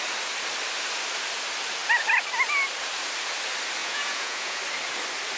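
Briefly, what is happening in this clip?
Steady rush of whitewater in a river rapid, with a few brief high-pitched calls over it.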